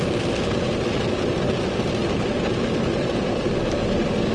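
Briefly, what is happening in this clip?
Heavy rain falling on a car's roof and windshield, heard from inside the cabin over steady engine and wet-tyre road noise.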